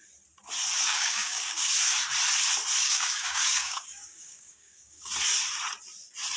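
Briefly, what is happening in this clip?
Hands crumbling and rubbing dry, powdery red dirt in a plastic tub: several bursts of dry, gritty rustling.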